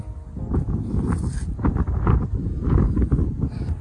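Wind buffeting the handheld phone's microphone as a low, uneven rumble, with irregular footsteps on block paving as the camera is carried around the car.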